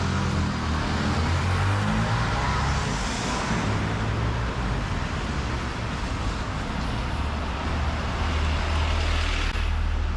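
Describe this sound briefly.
Busy city street traffic: a steady low rumble of engines and tyres, with vehicles passing close by and swelling louder now and then.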